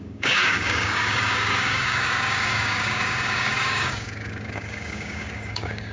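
Lid motors of a Fisher & Paykel double DishDrawer dishwasher driving the wash-tub lid in the diagnostic lid test. A steady whirring scrape starts with a click about half a second in and stops about four seconds in, and a single faint click comes near the end.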